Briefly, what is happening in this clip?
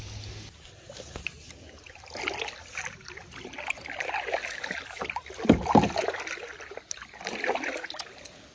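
Kayak paddling on calm lake water.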